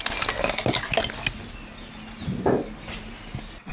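A log being split by hand for wooden shingles: scattered small cracks and ticks as the wood parts, then near the end a single sharp knock of a wooden mallet striking the back of a froe blade.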